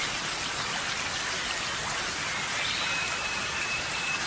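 Shallow river running over stones: a steady rushing babble of water. From about halfway in, a thin, faint high whistle sounds over it.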